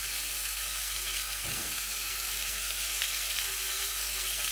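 Food sizzling as it fries in a pan of hot leftover gyros fat, a steady hiss.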